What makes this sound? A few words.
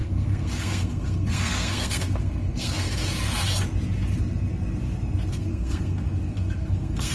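knife cutting card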